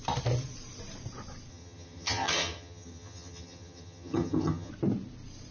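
Light knocks and clicks of small objects being handled and set down on a wooden desk: a couple of soft knocks at the start, one sharp click about two and a half seconds in, and a quick cluster of three or four knocks near the end.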